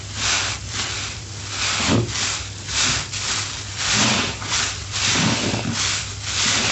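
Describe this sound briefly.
A soaked sponge squeezed and kneaded over and over in soapy water with gloved hands.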